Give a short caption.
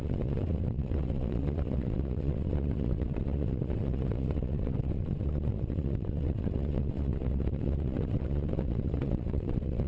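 Steady wind rush on the microphone and road noise from a touring motorcycle cruising at highway speed, an even low roar with no changes in pace.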